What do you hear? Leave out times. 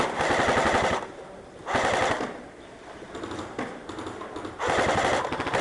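Airsoft guns firing full-auto in rapid rattling bursts.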